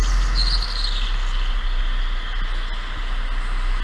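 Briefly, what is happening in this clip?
Go-kart running on track, heard from onboard: steady motor and tyre noise, with wind buffeting the microphone as a choppy low rumble.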